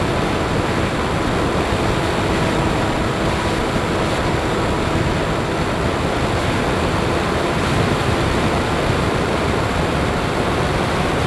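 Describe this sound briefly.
Airflow rushing over the microphone of a camera on board a Bixler 3 electric RC airplane in flight, under the faint steady whine of its motor and propeller.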